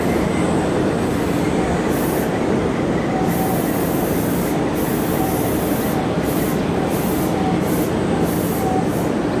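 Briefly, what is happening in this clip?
Odakyu 3000 series electric train running on the line: a steady, even rumble of wheels on rail, with short bursts of high hiss on and off.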